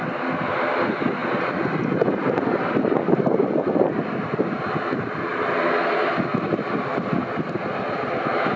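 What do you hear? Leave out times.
Twin Pratt & Whitney PW127-series turboprop engines of ATR 72-600 airliners running: a steady propeller drone with a loud hiss.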